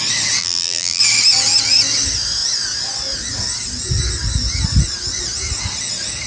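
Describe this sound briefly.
Small electric drive motor and gearbox of a 3D-printed 1/16-scale RC tractor whining as it crawls through long grass. The whine wavers up and down in pitch, over a steady low hum.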